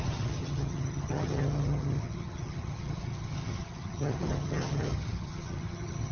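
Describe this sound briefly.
Train running along the track, heard from inside a carriage: a steady low rumble with scattered clacks of the wheels over the rails.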